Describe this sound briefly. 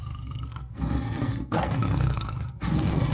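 A big cat roaring several times in a row, each roar a loud, deep drawn-out burst.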